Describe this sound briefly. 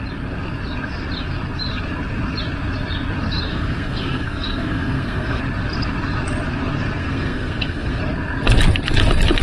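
Steady wind and road noise from a bicycle ride.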